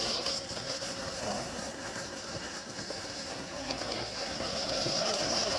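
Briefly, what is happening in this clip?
Motorcycle at speed on a race track, heard from a camera mounted on the bike: the engine runs under load beneath a heavy rush of wind.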